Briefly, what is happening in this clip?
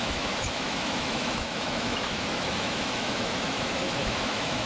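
Steady rushing of a large shop fan running.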